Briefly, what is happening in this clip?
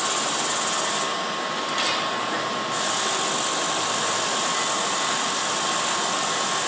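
Automatic quilt binding machine running its sewing head: a steady mechanical drone with a constant high whine.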